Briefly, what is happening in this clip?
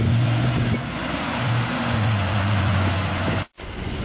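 Toyota Hilux double cab's engine working at low speed as it crawls up a grassy slope close by.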